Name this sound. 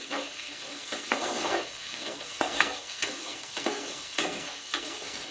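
frying food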